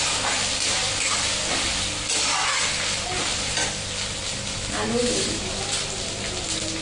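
Whole garlic cloves and onion sizzling in hot oil in a steel karahi while a metal spatula stirs and scrapes the pan. The scrapes come often in the first half and thin out near the end, leaving the steady sizzle.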